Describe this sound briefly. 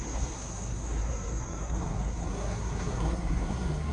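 Truck engine running and pulling, heard from inside the cab while driving in slow city traffic.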